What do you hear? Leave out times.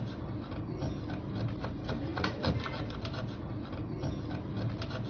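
A small flat metal scraper scraping rust off the steel blade of an antique pruning shear in quick, repeated short strokes, with a continuous gritty scratching as rust flakes break away.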